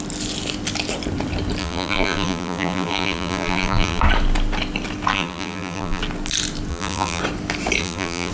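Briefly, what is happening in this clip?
A person eating close to the microphone: biting and chewing.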